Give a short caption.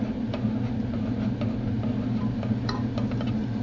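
A utensil stirring Alfredo sauce in a pot on the stove.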